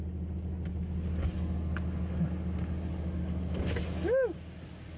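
Truck engine running, heard from inside the cab as a steady low hum, with a few light clicks. About four seconds in, a short, loud cry rises and falls in pitch.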